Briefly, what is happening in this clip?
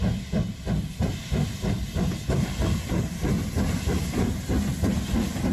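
GWR Castle-class steam locomotive pulling away.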